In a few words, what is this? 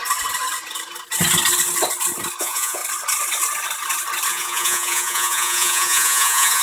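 toy pitching machine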